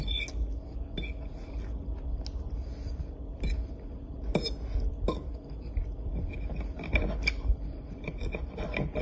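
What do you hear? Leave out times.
Scattered clinks and scrapes of a metal fork against a ceramic dinner plate, over a steady low hum.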